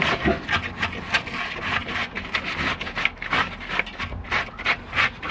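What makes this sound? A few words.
scrubbing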